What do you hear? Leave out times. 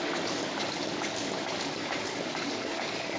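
Champion 400 envelope-making machine running.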